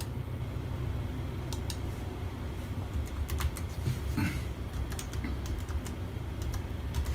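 Computer keyboard being typed on: a scattered run of key clicks, with one heavier knock about four seconds in, over a steady low hum.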